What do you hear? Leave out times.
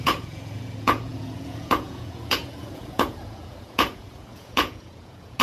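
Hand hammer striking a red-hot steel bolt on a steel anvil block, forging it flat into a small knife blade.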